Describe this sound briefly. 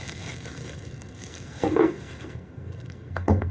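Unboxing a stick vacuum cleaner: packaging rustling and crinkling in irregular bursts, with some tearing, and a few sharp knocks as parts are handled and set down.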